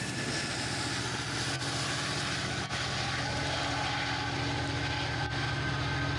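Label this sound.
train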